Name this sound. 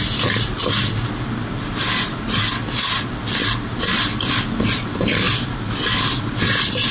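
spatula stirring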